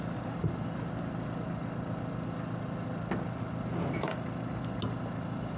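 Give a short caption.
Long-handled hand swaging tool crimping a sleeve onto a wire-rope halyard: about six short, sharp metal clicks and clacks from the tool, over a steady engine hum in the background.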